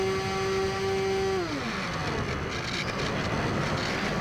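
Firebird Stratos RC airplane's electric motor and propeller whining steadily, then throttled down about one and a half seconds in, the pitch sliding quickly away and leaving the rush of wind over the onboard camera as the plane glides low.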